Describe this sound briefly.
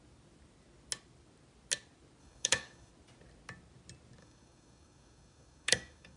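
Lock picking in a Kwikset SmartKey cylinder: the metal pick and tension tool working the sliders give irregular, sharp, isolated clicks.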